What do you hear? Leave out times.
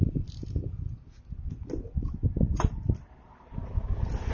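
Irregular knocks, bumps and metallic clicks as the cylinder block of a Honda Beat FI scooter engine is worked by hand down over its studs onto the piston.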